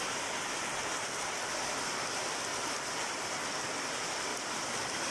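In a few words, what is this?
rain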